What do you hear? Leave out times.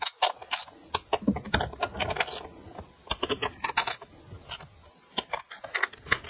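Torque wrench ratcheting as the ignition coil nuts are tightened to 10 newton metres.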